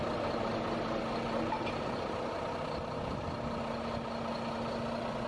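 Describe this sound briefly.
Diesel engine on an Iveco 260E truck-mounted boom lift running steadily at idle, with two brief hisses.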